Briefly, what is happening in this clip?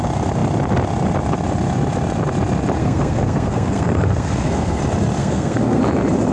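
Motorbike engine running steadily while riding along a road, mixed with wind and road rush.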